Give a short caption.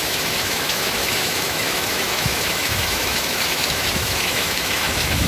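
Heavy, wind-driven rain pouring down in a steady, dense hiss, starting suddenly after a moment of silence.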